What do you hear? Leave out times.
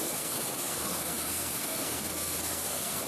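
High-pressure water jet from a pressure-washer lance spraying against heavy truck tyres and steel wheel rims: a steady, loud hiss of water.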